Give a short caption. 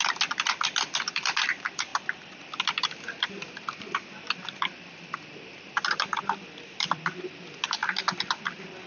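Typing on a computer keyboard: quick bursts of keystrokes separated by short pauses.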